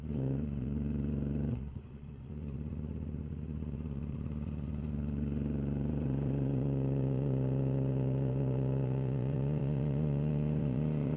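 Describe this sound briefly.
Sport motorcycle engine heard onboard.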